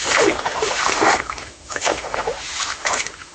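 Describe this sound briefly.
Footsteps through shallow river water over rounded pebbles: each step crunches on the stones and sloshes the water, at a steady walking pace.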